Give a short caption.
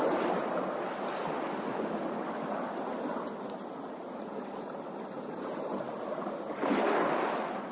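Small waves splashing onto a shore of rounded stones: about six separate washes, each a brief swell of splashing.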